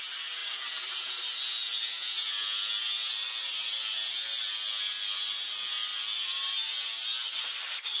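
Angle grinder running at full speed as its blade is fed through a thin wooden strip in a sliding guide jig. About seven and a half seconds in it is switched off, and the motor's whine falls away as it spins down.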